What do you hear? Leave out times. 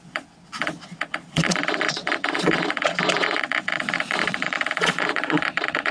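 Handling noise as an RC plane's flight battery is disconnected.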